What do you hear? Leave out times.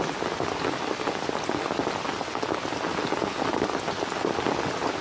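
Steady rain falling: a dense hiss made of many small drop hits.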